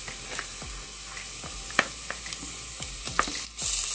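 Chopped onion and garlic sizzling in oil in a pot, with a series of short knocks from a wooden spoon as raw ground beef is scraped from a container into the pan. The loudest knock comes about halfway through.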